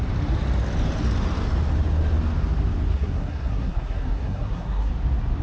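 Road traffic on a multi-lane avenue: a vehicle passes about one to two seconds in, and another comes up near the end, over a constant low rumble.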